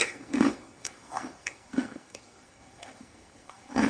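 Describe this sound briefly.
Close-up chewing and biting of bread sticks.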